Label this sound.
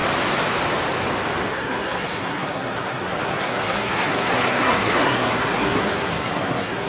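ocean waves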